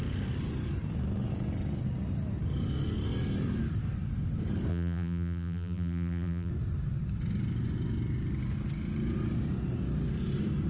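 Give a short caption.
ATV engine running continuously.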